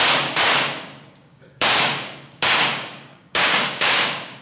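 Six pistol shots fired in uneven pairs and singles, each echoing and dying away over about a second in the enclosed indoor range.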